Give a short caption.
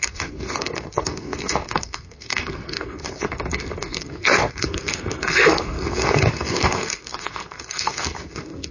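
Plastic shrink wrap being torn and peeled off a Blu-ray case by hand: irregular crinkling and tearing, with a few sharper crackles.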